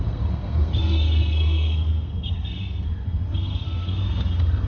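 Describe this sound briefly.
Street traffic with engines running steadily underneath and high-pitched vehicle horns honking.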